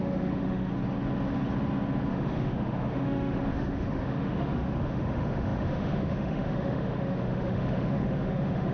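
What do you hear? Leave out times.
Mercedes-Benz Citaro bus's Daimler OM906hLA six-cylinder diesel running steadily under way, heard from inside the passenger saloon with road noise.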